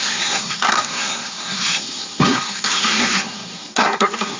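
Long-handled metal ladle stirring beef in a large aluminium degh, scraping and knocking against the pot a few times, with the meat sizzling in the hot pot.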